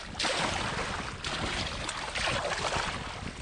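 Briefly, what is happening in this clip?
Kayak paddle strokes splashing through choppy sea water, with wind rumbling on the microphone.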